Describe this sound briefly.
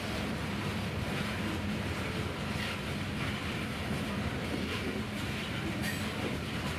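Loaded coal hopper cars of a unit coal train rolling past at close range, a steady rumble of wheels on rail.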